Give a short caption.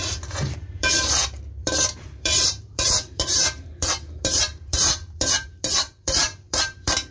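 Metal ladle stirring shrimp in a metal pan, scraping and knocking against the pan.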